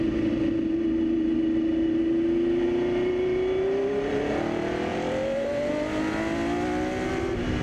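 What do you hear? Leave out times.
1972 Tecno PA123/3 Formula 1 car's 3-litre flat-12 engine heard on board, under load and rising and dropping in revs again and again as the car accelerates and lifts around the circuit.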